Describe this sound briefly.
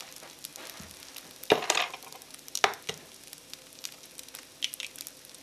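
Rice and butter sizzling steadily in a small nonstick frying pan on a portable butane stove.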